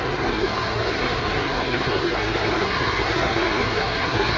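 Rolls-Royce Trent 772B turbofans of an Airbus A330-243MRTT Voyager running steadily at taxi power as the jet rolls past: a continuous engine noise with a steady hum and faint high whining tones.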